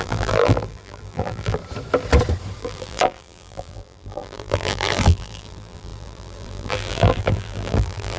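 Handling noises from fitting a trunk table's mounting parts in a car's boot: scattered plastic clicks and knocks, with a louder rustle about four and a half seconds in.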